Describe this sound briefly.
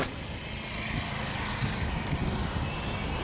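Road traffic passing on an open road.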